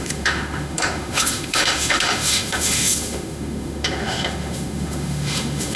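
Irregular small metallic clicks and taps of a wrench working the mower engine's oil drain plug as it is snugged up after draining, with one sharper knock about five and a half seconds in.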